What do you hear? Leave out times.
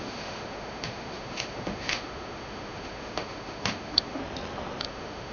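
Scattered light clicks and ticks over a steady faint hiss, about ten of them in quick, uneven succession.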